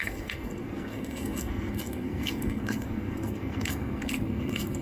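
A person chewing food with mouth close to the microphone, with scattered small crisp clicks and crunches through the chewing.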